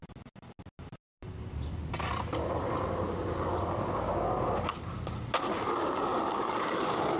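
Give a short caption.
Skateboard wheels rolling over rough asphalt.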